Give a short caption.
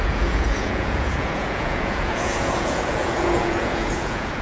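Steady low rumble of outdoor city background noise, swelling a few times.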